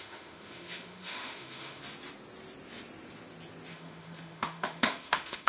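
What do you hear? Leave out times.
Quick runs of scraping and clinking as dry cement mix is worked into a metal hydraulic-tile mould with a scoop and by hand, in two bursts.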